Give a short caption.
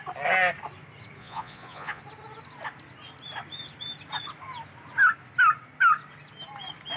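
Backyard poultry calling.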